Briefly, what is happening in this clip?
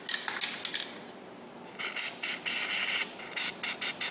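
Aerosol spray can with a straw nozzle spraying.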